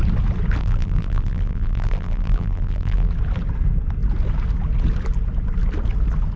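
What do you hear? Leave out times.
Riverside ambience: a steady low rumble of wind and water, with scattered light ticks and splashes.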